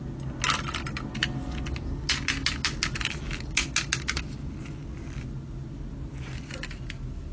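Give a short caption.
Fingernails tapping and clicking on small hard plastic doll accessories, a toy hand mirror and a toy comb.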